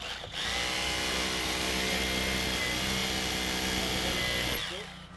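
Hammer drill with a long masonry bit boring into a brick wall's mortar joint. The drill comes up to speed about half a second in, runs steadily for about four seconds, then winds down near the end.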